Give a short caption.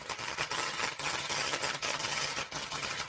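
A long string of firecrackers going off in a rapid, unbroken crackle of bangs.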